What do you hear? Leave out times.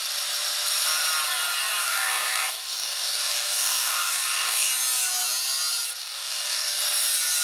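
Angle grinder with a 0.045-inch cutting wheel cutting through the rusted steel rim of a rear tractor wheel, a harsh grinding whose motor pitch wavers under load.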